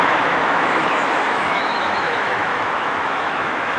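Steady hiss of steam from 60163 Tornado, a Peppercorn A1 Pacific steam locomotive, as it moves slowly, with no clear exhaust beat.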